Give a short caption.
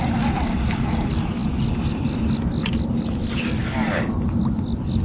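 Insects chirring in one steady high-pitched tone over a low outdoor rumble.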